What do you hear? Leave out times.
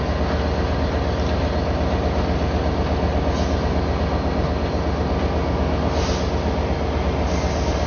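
CrossCountry Class 170 Turbostar diesel multiple unit pulling out.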